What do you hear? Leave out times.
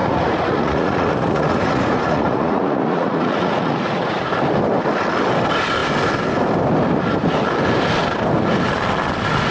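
Snowboard edges carving and scraping over groomed snow, with wind on the microphone.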